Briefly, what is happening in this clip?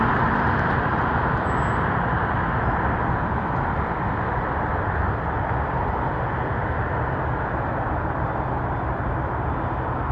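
Jet airliner passing on its landing approach.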